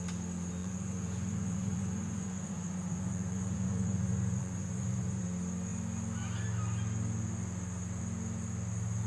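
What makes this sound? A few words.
machine hum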